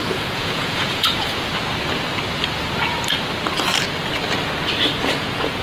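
Close-miked biting and chewing of raw elephant apple slices: two sharp, crisp crunches about a second and a half and three seconds in, then softer chewing.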